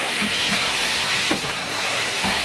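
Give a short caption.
Numatic Hetty HET160 bagged cylinder vacuum cleaner running steadily as its floor tool is pushed over carpet: a continuous hissing rush of air with a motor whine, broken by a few light knocks.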